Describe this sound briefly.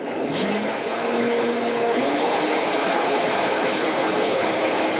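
Countertop blender blending a quart of liquid mixture. After two clicks.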